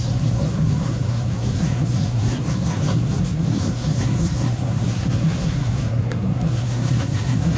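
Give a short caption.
A damp wipe rubbing in circles over Louis Vuitton's coated monogram canvas, working saddle soap in: a soft, continuous rubbing. A steady low hum runs underneath.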